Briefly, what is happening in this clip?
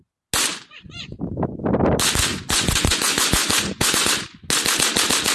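AR-15 rifle fired rapidly in semi-automatic strings: about five quick volleys of shots with short pauses between them.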